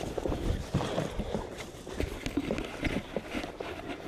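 Footsteps along a grassy trail with clothing and gear rustling, and a few sharp knocks and clicks from the camera being handled.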